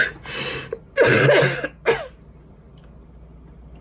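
A woman coughing into a cloth held over her mouth: three quick short coughs, then a louder, longer coughing fit about one and a half seconds in, ending with one last cough before it stops. It is a persistent cough that she says will not stop, with antigen tests negative.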